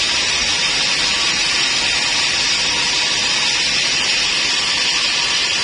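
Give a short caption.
Band sawmill running steadily with no cut under way, its blade spinning free with an even hiss and a faint steady hum.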